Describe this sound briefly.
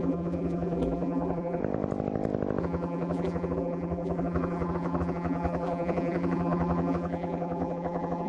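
Chainsaw running continuously at high speed, its pitch sagging and recovering again and again as it works.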